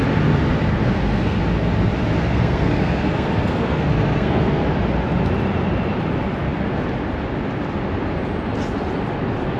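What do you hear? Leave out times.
Busy city street ambience.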